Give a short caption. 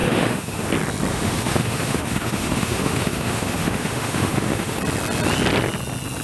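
Multirotor drone's motors and propellers whining steadily while hovering, the high whine shifting slightly in pitch now and then.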